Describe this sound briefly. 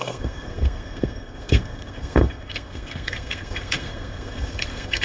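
Small clicks and taps of a plastic video-light casing and tiny screws being handled on a workbench: a handful of sharp, separate clicks.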